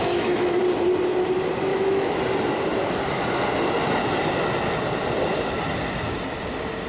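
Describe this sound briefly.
JR Central 311 series electric train, two sets coupled, pulling away and accelerating past the platform. Its inverter and traction motors whine in several tones that rise steadily in pitch over the rumble of the wheels, growing louder as the cars pass.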